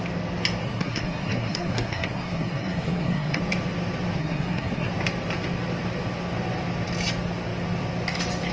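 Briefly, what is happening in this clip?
Screwdriver working the screws of a DVR's sheet-metal chassis: a few sharp clicks and light metal taps.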